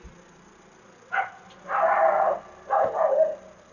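Three short animal calls, the middle one the longest, starting about a second in, over a quiet room.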